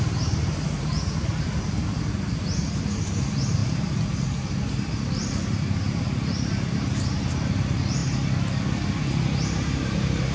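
Low, steady rumble of distant road traffic, with a thin high chirp repeating every second or so.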